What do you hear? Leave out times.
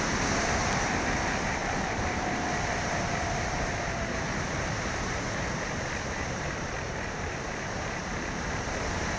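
Steady wind rushing over the onboard camera of a flying AXN Floater Jet RC plane.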